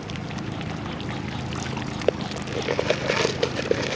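Young Muscovy ducks dabbling and pecking sunflower seeds out of shallow water and wet sand, with wet splashy slurping and sharp pecking clicks that grow busier about halfway through.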